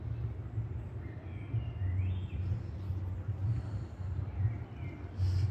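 Forest river flowing, heard as a steady rushing over a low, fluctuating rumble, with a few short bird chirps.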